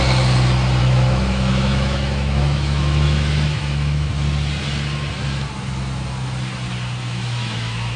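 Engine of a utility bucket truck running steadily at an even, low hum. It gets a little quieter near the end.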